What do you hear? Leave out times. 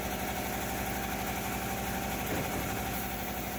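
UPVC window corner welding machine running with a steady, fast-pulsing mechanical hum.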